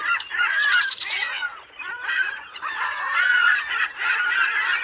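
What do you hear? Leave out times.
A flock of birds calling all at once: many short, overlapping squawking calls that bend up and down in pitch, broken by a few harsher, buzzy calls.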